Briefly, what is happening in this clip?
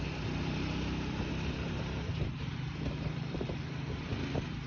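Vehicle engine running steadily during a ride on a road, with traffic noise.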